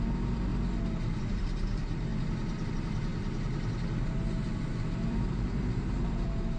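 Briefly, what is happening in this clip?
Diesel engine of a HEPCO HLB95B backhoe loader running steadily, heard from inside the cab. Its note swells up and back down a few times as the backhoe arm digs.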